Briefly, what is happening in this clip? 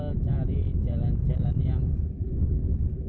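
Steady low rumble of a car's engine and tyres on the road, heard from inside the cabin while the car drives along. Voices talk over it in three short stretches.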